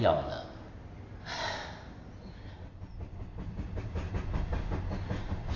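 A train running on rails, a low rumble with fast wheel clatter that grows steadily louder over the second half.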